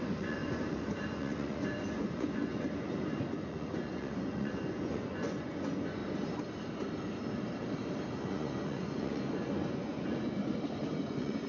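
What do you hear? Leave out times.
Freight train cars rolling past on the rails.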